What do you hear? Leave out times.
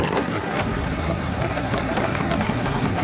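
Light high-wing airplane in flight, its engine and propeller running under heavy wind rush through the open door and window.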